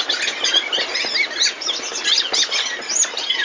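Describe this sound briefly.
Children squealing in play, many short high cries overlapping one another.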